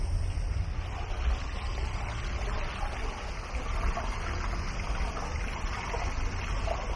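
Running water trickling and splashing from a Japanese garden's water feature. It grows louder a second or two in and eases near the end, over a steady low rumble.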